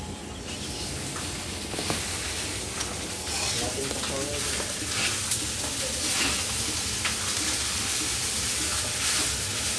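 Food sizzling as it fries in a pan on a gas stove while being stirred, a steady sizzle with scattered clicks and scrapes of the spatula against the pan.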